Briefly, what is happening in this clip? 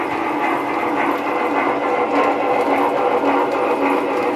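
Model trains running on a layout: a steady clatter of wheels on the track mixed with the whir of their motors and gearing.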